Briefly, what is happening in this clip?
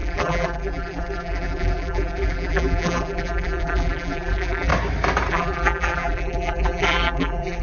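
A truck engine runs steadily under load as it drags a seized excavator through scrub.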